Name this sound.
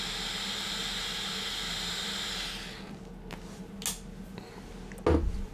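torch lighter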